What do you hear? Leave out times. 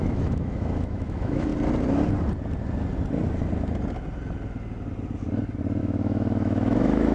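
KTM 950 Adventure's V-twin engine pulling the bike along a dirt track, its pitch rising as the throttle opens and dropping back several times, with a steady wind rush on the microphone.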